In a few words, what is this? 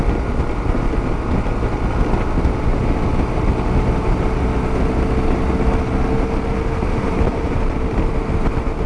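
motorcycle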